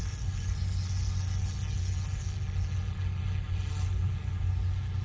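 Flywing FW200 V2 250-size electric RC helicopter in flight: a steady low rotor hum, with a higher whine that fades out about three and a half seconds in.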